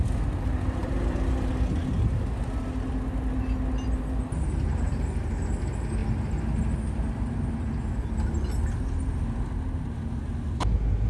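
Steady drone of heavy diesel truck engines running, with a faint engine tone that comes and goes. Near the end a sharp click, then a louder low rumble.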